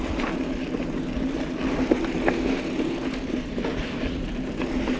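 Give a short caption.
Mountain bike riding a dirt trail: steady tyre rolling noise with a constant hum and many small knocks and rattles.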